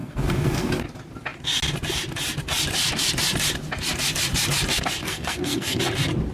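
Trigger spray bottle squirting liquid onto lettuce leaves in quick, evenly spaced hissy bursts, about four a second, starting about one and a half seconds in and stopping near the end.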